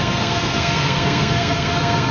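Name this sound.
train horn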